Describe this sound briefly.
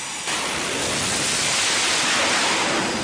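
Fighter jet engines on an aircraft carrier flight deck.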